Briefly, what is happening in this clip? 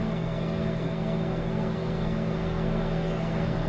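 Industrial plant's engines running at full power, giving a steady low hum with a slight regular throb.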